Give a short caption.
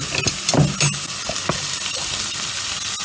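Onions, dried guajillo chilies and apple sizzling in a stainless steel saucepan on a gas burner, being stirred.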